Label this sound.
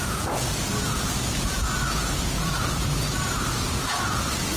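crow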